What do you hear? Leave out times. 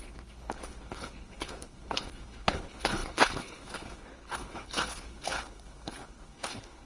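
Footsteps of a hiker walking quickly downhill on a leaf-covered dirt and stone trail, an irregular run of crunching steps.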